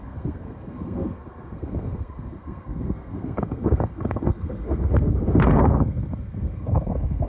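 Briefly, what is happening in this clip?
Wind buffeting the microphone in uneven gusts.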